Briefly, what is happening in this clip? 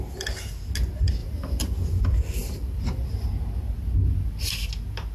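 Scattered light clicks and taps, about a dozen at uneven intervals, from hands handling a small RC truck and its plastic transmitter.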